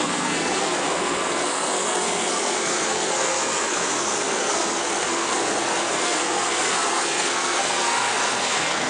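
A field of dirt-track stock cars racing, many engines blending into one loud, steady engine noise.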